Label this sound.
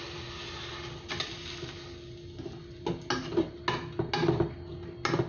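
pot and spoon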